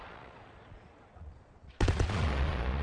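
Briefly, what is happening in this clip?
Daytime fireworks shells bursting.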